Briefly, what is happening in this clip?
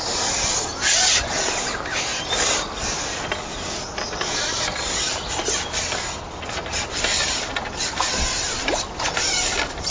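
Fishing pole and tackle being handled while a hooked fish is played and landed: irregular clicks, knocks and rubbing.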